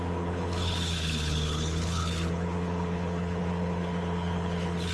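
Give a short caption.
Ventrac compact tractor's engine running under the KC220 stump grinder attachment.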